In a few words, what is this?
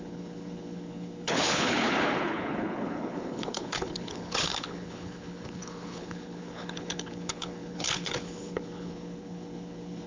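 rifle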